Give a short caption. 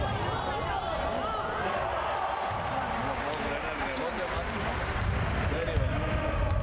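Basketball being dribbled and bouncing on a hardwood court, with players' and spectators' voices carrying throughout and echoing in a large sports hall. A few sharper knocks stand out over the steady din.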